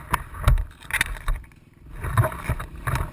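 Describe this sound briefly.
Four-stroke single-cylinder dirt bike engine revving hard on a steep, loose hill climb, the rear wheel spinning and throwing dirt.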